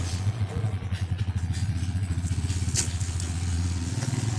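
A motorcycle engine idling steadily with a low, rapid putter, and a few sharp taps of a kitchen knife chopping greens on a wooden cutting board.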